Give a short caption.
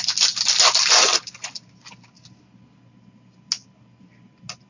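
Topps Chrome baseball cards being flipped through by hand: scattered light clicks and snaps of card edges.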